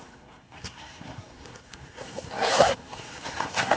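Zipper on a Darche Dusk to Dawn 1400 canvas swag being pulled down to open the end window: a quiet first couple of seconds of handling, then a quick run of the zip about two and a half seconds in, followed by a few light clicks.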